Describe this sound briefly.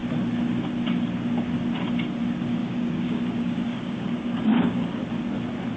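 Steady low hum and hiss of an open launch-control voice line.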